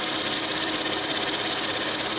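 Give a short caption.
Film projector running steadily, its motor and film-transport mechanism making a continuous mechanical whirr.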